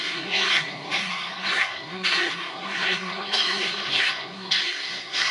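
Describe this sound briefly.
Electric hand planer running and cutting along a wooden board.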